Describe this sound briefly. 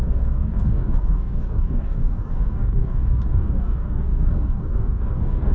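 Porsche 718 Boxster S's turbocharged flat-four engine and road noise while driving, a continuous low rumble.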